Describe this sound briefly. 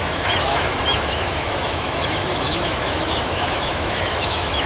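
Birds calling in many short, quick chirps over a steady low rumble from a distant diesel-hauled passenger train.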